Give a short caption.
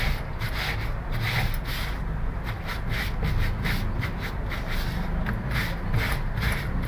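Wooden scrubbing brush scrubbed back and forth over soapy wet denim jeans spread on the floor, during hand-washing of clothes.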